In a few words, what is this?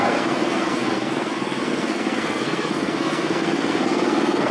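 vehicle engine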